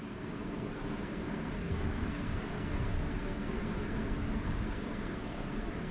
Soundscapes > Urban
Air vent with verb
An air vent with added reverb from a DAW